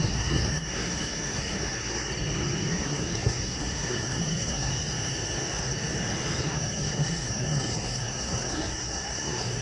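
Crickets trilling steadily at several pitches over a low rumble, with one sharp click about three seconds in.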